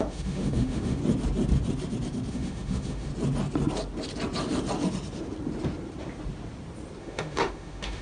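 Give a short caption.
Oil pastel rubbing and scraping across paint-covered paper in irregular strokes.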